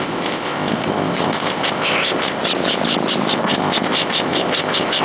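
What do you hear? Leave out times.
Four-month-old kittens purring while suckling on fur.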